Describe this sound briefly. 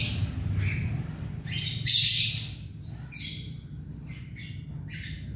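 Baby plantain squirrel giving repeated short, high-pitched squeaks while its paralysed hind feet are massaged. The squeaks are a pain reaction, which the handler takes as a sign that feeling is returning to the legs.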